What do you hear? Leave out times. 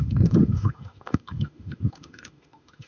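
Wind buffeting the microphone as a low rumble.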